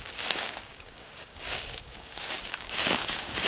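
Footsteps crunching through dry oak leaf litter at a walking pace, about six steps, softer around the middle.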